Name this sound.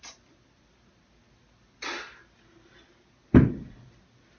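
kettlebell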